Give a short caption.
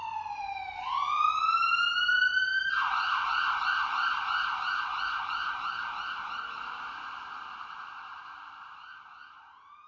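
Emergency-vehicle siren with a slow rising and falling wail that grows louder.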